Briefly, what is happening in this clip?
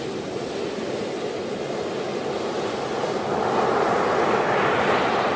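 Ocean surf.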